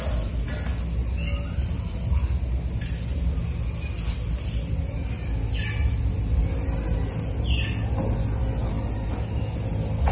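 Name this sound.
insect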